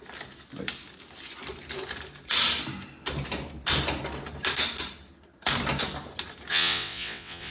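Several sharp clicks and knocks as a cover is pressed and fitted onto a rack-mounted horizontal cable manager, with light rustling between them; the loudest click comes about two seconds in.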